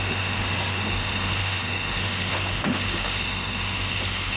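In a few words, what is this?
machine hum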